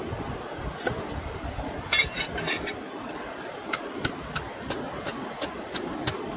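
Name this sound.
mortar and pestle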